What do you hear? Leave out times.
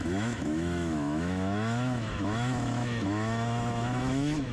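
Dirt bike engine revving up and down over and over as it is ridden, the pitch rising and dropping with the throttle and gear changes.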